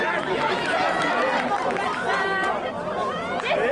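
Many voices shouting and calling over one another: rugby spectators and players during open play.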